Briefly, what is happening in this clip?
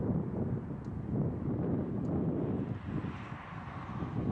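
Jet engine noise from a Boeing 777-300ER's twin GE90 turbofans as the airliner lands just past the microphone.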